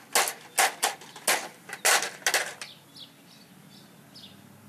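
Repeated sharp knocks, about two a second, as a bottle filled with liquid is struck over and over in an attempt to break it open. The knocks stop about two and a half seconds in.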